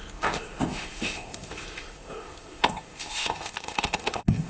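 Scattered light clicks and taps of hands and a utensil working chopped vegetables into a pot of broth. The audio drops out for an instant near the end.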